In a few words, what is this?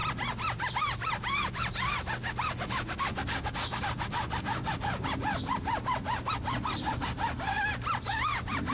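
applicator pad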